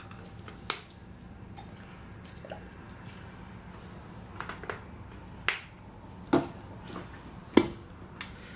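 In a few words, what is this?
kitchen utensils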